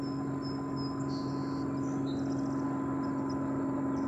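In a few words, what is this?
motor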